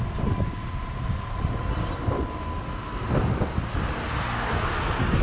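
Wind rumbling on an action camera's microphone while cycling along a road. From about three seconds in, a car passes close by, its tyre and road hiss swelling.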